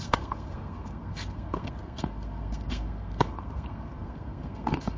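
Tennis rally on a hard court: sharp pops of the ball off the strings and its bounces on the court, the loudest hits about a third of a second in and about three and a half seconds in, with shoes scuffing on the court between shots.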